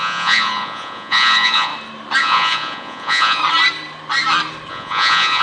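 Flock of domestic geese honking over and over, about one loud call a second.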